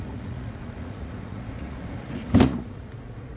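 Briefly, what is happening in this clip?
Steady low vehicle rumble.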